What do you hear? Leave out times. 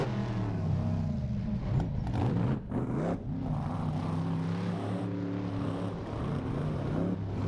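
Monster truck engines running hard on a dirt track.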